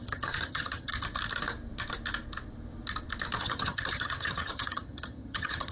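Typing on a computer keyboard: rapid runs of key clicks broken by brief pauses.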